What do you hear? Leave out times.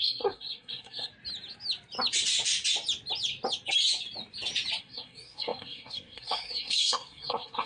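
A brood of newly hatched chicks peeping continually in quick, short high calls, with the mother hen clucking among them in lower, shorter notes.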